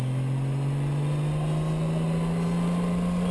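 Honda Gold Wing motorcycle engine running under power, its pitch climbing slowly and steadily as the bike gains speed, heard from the rider's seat.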